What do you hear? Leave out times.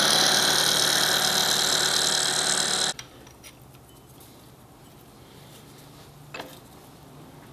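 Vertical milling machine running, its cutter machining a metal part held in a vise.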